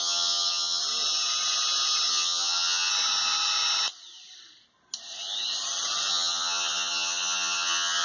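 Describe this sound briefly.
Agni A1537 mini rotary grinder with a grinding stone fitted, running free with no load.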